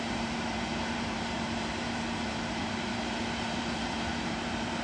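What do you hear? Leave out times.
Steady hum and whine of a parked Boeing 737 jet and its connected ground support equipment at the stand, running unchanged at a constant level while the aircraft waits for pushback.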